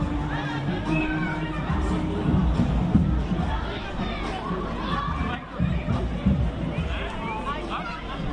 Peso da Regua, Lamego, Portugal. 23.06.2009 (the Porto wine way)
Peso da Régua, Portugal